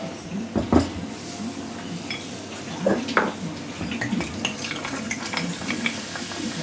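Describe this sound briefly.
Gin poured over ice in a glass tumbler.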